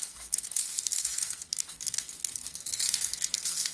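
Salt shaken from a shaker over raw steaks on a foil-lined tray: grains rattling in the container and hitting the meat and foil in a dense, uneven run of quick crackly ticks.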